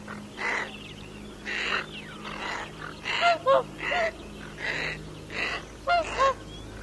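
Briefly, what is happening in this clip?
Tufted duck calls.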